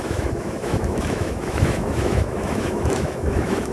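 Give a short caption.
Wind buffeting the microphone of a phone taped to the rider's chest as a mountain bike is ridden, with tyre rumble and frequent small knocks from the bike over the road and paving.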